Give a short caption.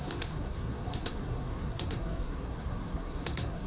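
Computer mouse button clicking as photos are paged through.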